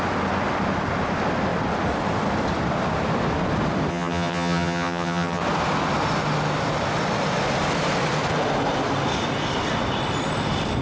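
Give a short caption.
Steady road traffic noise: vehicles driving past on a city road.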